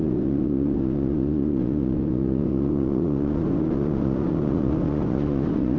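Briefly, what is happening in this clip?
Honda MetRuck scooter's engine running at a steady cruising speed, its hum holding one even pitch, under wind and road noise on a helmet-mounted camera.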